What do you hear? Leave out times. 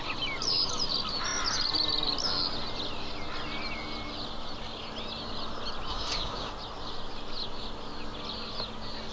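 Outdoor birdsong: several small birds singing and calling together, a steady stream of quick trills, chirps and rapid repeated notes, over a low steady rumble.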